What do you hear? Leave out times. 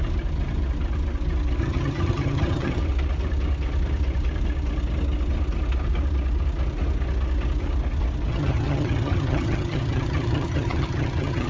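UTB 445 tractor's diesel engine running steadily, heard from inside the tractor's cab.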